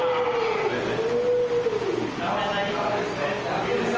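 A voice holding a long drawn-out vocal call for about two seconds, its pitch dipping once and rising again before falling away. Brief chatter follows.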